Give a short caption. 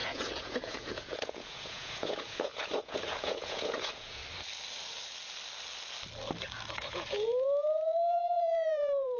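Food sizzling and spattering in a hot pan as sauce and vegetables are stirred with a wooden spatula.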